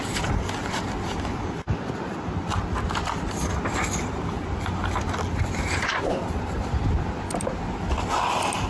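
Hands lifting black wired Realme Buds Classic earphones and their cable out of a white packaging tray: scattered clicks, rustles and scrapes of the packaging and cable. A short ringing tone comes near the end.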